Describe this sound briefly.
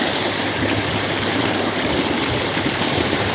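Irrigation water pouring from a plastic pipe and running along a muddy earth channel, a steady rushing and gurgling.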